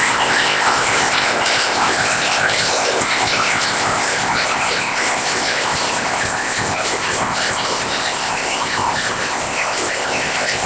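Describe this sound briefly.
Many power looms running at once: a loud, dense, steady mechanical clatter of rapid, overlapping beats.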